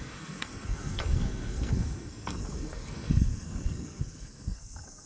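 Wind buffeting the microphone in uneven gusts, loudest a little past halfway, with a few faint, sharp ticks in the first half.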